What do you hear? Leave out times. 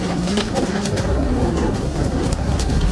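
Suzuki Grand Vitara cross-country rally car heard from inside the cabin at speed on a gravel stage. The engine runs hard, its pitch stepping up and down several times, over steady tyre and gravel noise with frequent knocks and rattles.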